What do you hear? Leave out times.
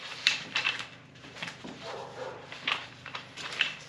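A Cliq compact folding camping chair being unfolded by hand: its metal legs and frame joints snap and click into place at irregular moments, with the fabric seat rustling between the clicks.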